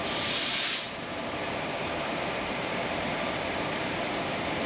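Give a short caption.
Indian Railways locomotive horn.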